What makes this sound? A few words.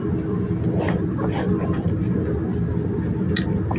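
handling noise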